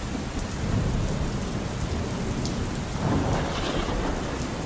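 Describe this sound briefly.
Steady rain with low rolling thunder.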